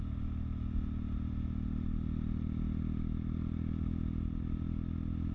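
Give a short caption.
Buell motorcycle engine running steadily at cruising speed.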